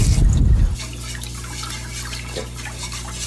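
Kitchen tap running into a pot of rice for about a second, then shut off. After that, quieter swishing and dripping water as the rice is swirled and rinsed by hand, over a faint steady hum.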